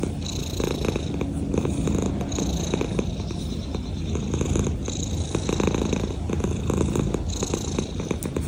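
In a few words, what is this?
cat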